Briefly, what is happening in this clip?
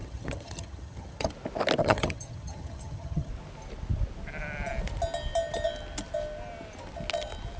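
Bells on a flock of sheep clanking irregularly in clusters.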